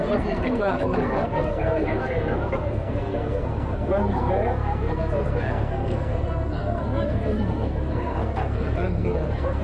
1145 Wilson, chicago: TRUMAN COLLEGE during Fire Drill
During my arabic class, firedrill, people hanging around outside, truman college, chatter